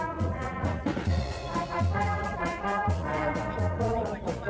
Mackeridge Ln, York, UK - Farndale Show ... Silver band ...
Farndale Show Bilsdale Silver band ... walk pass ... lavalier mics clipped to baseball cap ...